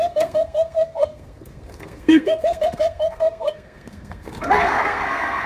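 Two bouts of rapid "ha-ha-ha" laughter, each about a second and a half long, followed near four and a half seconds in by a loud steady noise.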